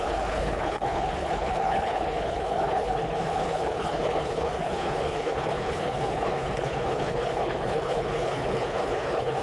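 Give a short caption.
Tokyo Metro 7000 series electric train with Hitachi IGBT-VVVF control running at speed, heard inside the carriage: a steady rumble of wheels on rail under a steady whine from the drive.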